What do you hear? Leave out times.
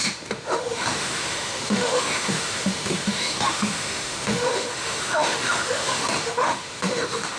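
Chicken pieces sizzling and frying in a spicy onion-tomato masala in an aluminium pot as they are browned. A steel ladle stirs them, scraping and knocking against the pot several times over a steady sizzle.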